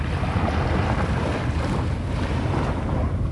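Small waves lapping and washing up on a beach, with wind rumbling on the microphone.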